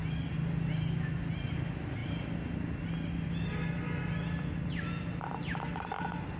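Outdoor ambience: short high chirps repeating over a steady low hum, with a few quick falling sweeps and then a cluster of sharp clicks and taps in the last two seconds.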